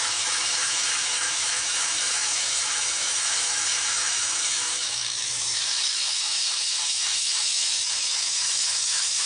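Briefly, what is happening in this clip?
Coarse sandpaper rasping steadily against the fan motor's shaft to smooth down a jagged, rough spot.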